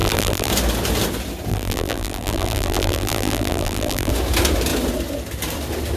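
A flock of domestic pigeons cooing together, with repeated sharp wing flaps and clatter as birds flutter up and fly about.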